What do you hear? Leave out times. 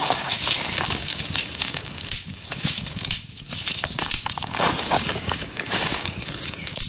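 Small twig campfire catching: dry kindling crackling and popping as it lights, with twigs being handled and pushed into the flames.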